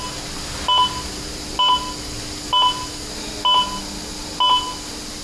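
Bedside heart monitor beeping with the patient's pulse: seven short, high beeps at an even pace of about one a second.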